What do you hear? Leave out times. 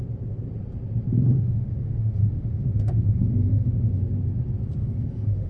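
Suzuki Karimun Wagon R's 1.0-litre three-cylinder engine and tyres on the road while driving.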